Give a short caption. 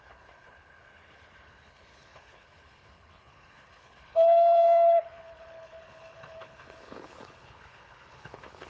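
Steam tank locomotive approaching under steam, its exhaust and running sounds steady.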